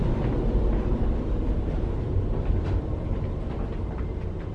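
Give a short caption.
Steady low machine rumble in a ship's engine-room space, slowly fading.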